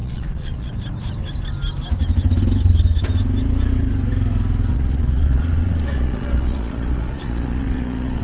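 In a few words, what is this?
vehicle engine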